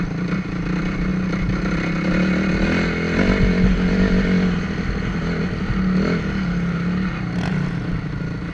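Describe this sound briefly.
Honda CRF250R dirt bike's four-stroke single-cylinder engine heard from on the bike, running steadily at low revs.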